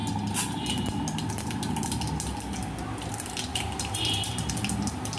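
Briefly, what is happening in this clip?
Tempering seeds sizzling in hot oil in an aluminium pressure cooker, with many irregular crackling pops as the seeds splutter.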